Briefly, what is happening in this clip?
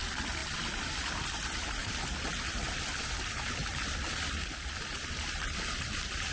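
Water from small fountains splashing and trickling steadily, with a low rumble underneath.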